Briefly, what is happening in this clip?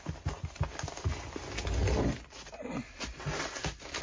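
Kraft-faced fiberglass batt insulation being handled and pushed around by hand, its paper facing crinkling and rustling in several spells with short pauses.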